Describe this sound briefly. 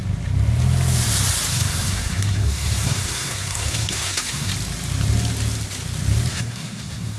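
A 4WD's engine running under load as it drags a fallen tree along the ground on a recovery strap, with the dry branches scraping and crackling.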